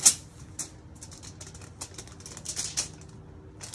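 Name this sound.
aluminium foil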